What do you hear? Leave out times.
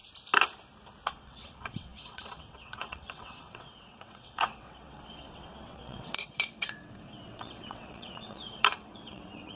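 STIHL 46-2 trimmer head's plastic housing being handled and fitted onto the brush cutter's gearbox shaft: scattered sharp clicks and knocks of plastic against metal.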